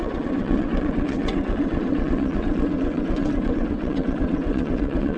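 Hero Xtreme 200R's single-cylinder engine idling steadily, a very loud idle noise that the owner notes is typical of this bike when stopped.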